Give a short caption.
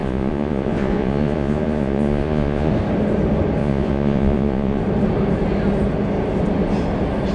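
A moving vehicle's steady, loud rumble, even throughout, with a few faint ticks over it.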